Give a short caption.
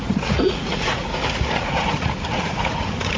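Mouth sounds of eating: soft chewing, lip smacks and finger-licking, with a few short clicky smacks.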